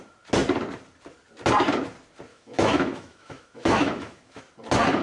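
Fists striking a full-length punching bag on a DIY stand with a rigid dual platform, five hard hits about a second apart, each thud trailing off briefly as the bag and stand settle.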